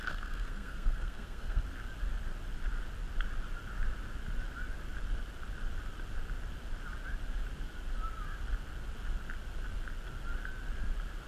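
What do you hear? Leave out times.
Wind rumbling and buffeting on the microphone of a body-worn GoPro during a walk, under a steady faint high whine.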